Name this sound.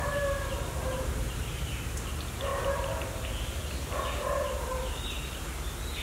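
animal call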